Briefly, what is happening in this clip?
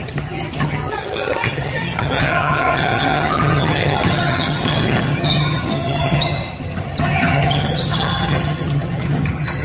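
A basketball bouncing repeatedly on a hardwood gym floor as it is dribbled during play, under continual indistinct chatter and calls from players and spectators, echoing in a large gymnasium.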